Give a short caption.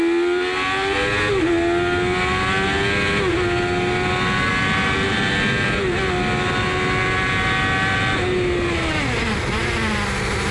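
Suzuki GSX-R 750 SRAD's inline-four engine heard from the rider's seat at track speed.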